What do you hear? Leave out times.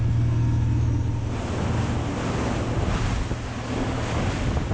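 Motorboat running at speed.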